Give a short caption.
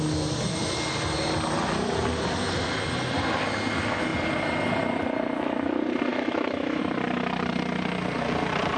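MBB Bo 105 helicopter flying aerobatic manoeuvres: the beat of its four-blade main rotor and the run of its twin turboshaft engines, changing in pitch as it manoeuvres.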